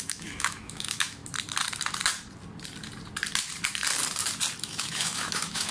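Thin plastic packaging crinkling and crackling as hands work at it around a conditioner bottle, in two long stretches with a short lull about two and a half seconds in.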